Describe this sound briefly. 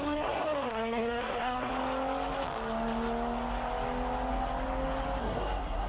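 A drag car's engine at full acceleration down the strip. Its pitch climbs.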